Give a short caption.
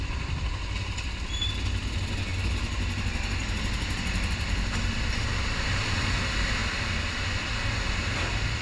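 Trail motorcycle engine running steadily at low revs.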